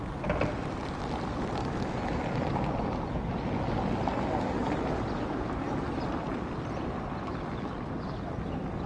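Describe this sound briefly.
Small fishing boat's engine running steadily as the boat motors in, slowly growing louder as it comes closer.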